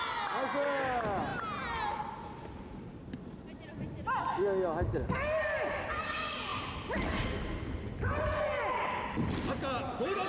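Supporters' high-pitched shouts of encouragement, coming in three bursts; one call is "iiyo" ("good!"). A few dull thuds sound beneath the shouting.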